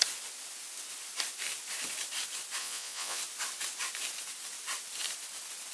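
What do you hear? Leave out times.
Scissors cutting paper.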